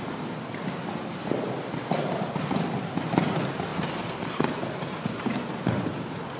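Hoofbeats of a dressage horse, a five-year-old gelding, trotting on sand arena footing: a run of dull, fairly even hoof strikes, about two a second, that starts about a second in.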